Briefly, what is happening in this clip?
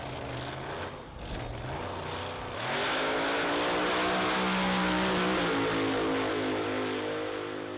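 Supercharged V8 of a front-engined slingshot dragster idling with a rough, steady lope.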